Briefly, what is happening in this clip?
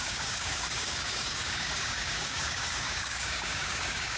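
Small backyard pond waterfall splashing steadily over stacked stones into the pond.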